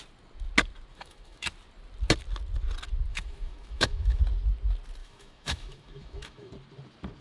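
Sharp woody knocks at uneven spacing, about seven in all, as a wooden fence post is worked into a dug post hole, over a low rumble that dies away about four and a half seconds in.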